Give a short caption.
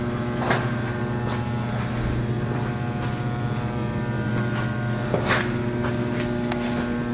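Steady electrical hum with a low tone and its overtones, at an even level, with a few faint clicks and taps scattered through it.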